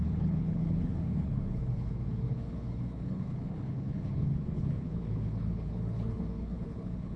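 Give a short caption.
Mercedes-Benz O 530 G Citaro articulated bus's diesel engine idling steadily.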